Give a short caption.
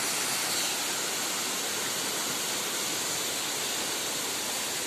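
Waterfall in spate after days of rain, with muddy floodwater pouring over rocks in a steady, loud rush.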